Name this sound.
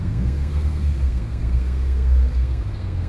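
car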